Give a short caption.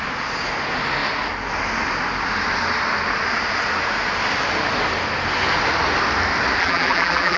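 Steady wash of road traffic noise, swelling and easing slowly, with no single sound standing out.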